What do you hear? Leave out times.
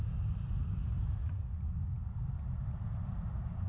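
Wind rushing over the microphone of an action camera held out from a paraglider in flight: a loud, steady, low rumble.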